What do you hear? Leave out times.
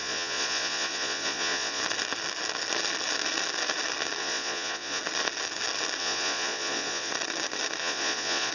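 Gasless MIG welding arc burning self-shielded flux-cored wire: a steady, dense crackle and hiss that runs on without a break.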